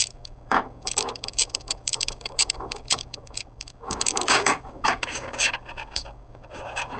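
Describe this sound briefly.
Close handling of small wiring parts: hookup wires rubbing and being pushed into lever-type splice connectors, with scratching and irregular sharp plastic clicks.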